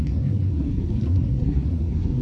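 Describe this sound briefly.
Steady low roar of a jet airliner's cabin in flight, heard from a seat beside the wing.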